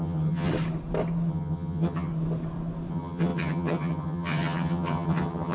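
Alpine coaster sled running along its steel rail track: a steady hum with irregular sharp clacks and rattles from the sled on the rails.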